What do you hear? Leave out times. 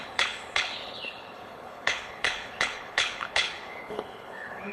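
Sharp wooden knocks of a baton striking a blade driven into a linden wood billet on a chopping block, splitting the spoon blank.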